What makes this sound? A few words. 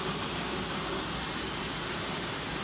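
pressure washer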